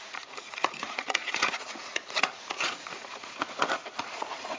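Cardboard watch packaging handled by hand: a card sleeve slid off and the box flap opened, giving an irregular run of short scrapes, taps and rustles.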